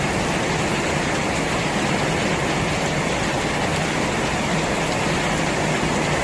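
Steady rain falling on puddled ground and garden plants: an even, unbroken hiss.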